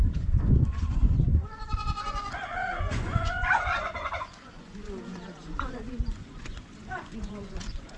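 A domestic fowl calling: one warbling, rattling call of about two and a half seconds, starting about one and a half seconds in. Low rumbling noise comes before it.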